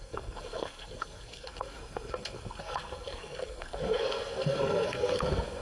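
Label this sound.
water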